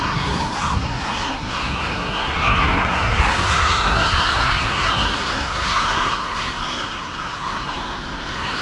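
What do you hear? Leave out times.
Radio-controlled model car being driven hard round a track, its motor rising and falling in pitch as the throttle is worked.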